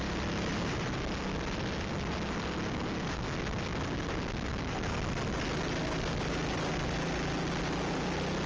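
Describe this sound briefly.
Go-kart engine running hard, recorded from a camera mounted on the kart itself: a loud, unbroken engine drone whose pitch drifts up and down through the corners, under a constant hiss.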